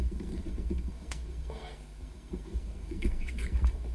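Hand handling an M4 tap in a T-handle tap wrench against a brass padlock's pin chamber: small metal clicks and clinks, one about a second in and several close together near the end, over a low handling rumble.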